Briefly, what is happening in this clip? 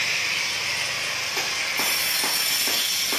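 Corded angle grinder cutting into a concrete floor: a steady, loud, high grinding hiss.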